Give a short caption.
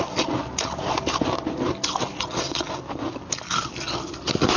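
Close-miked eating of freezer frost: a steady run of crunching as mouthfuls of packed frost are bitten and chewed.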